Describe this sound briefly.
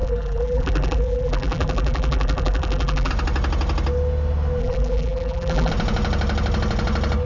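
Loader's engine running steadily under a steady whine, while its hydraulic breaker attachment hammers concrete in rapid repeated blows. It hammers in four bursts.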